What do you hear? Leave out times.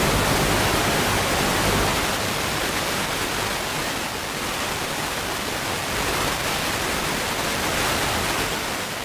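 Steady static hiss from an analog FPV video receiver's audio channel, easing and swelling in strength now and then.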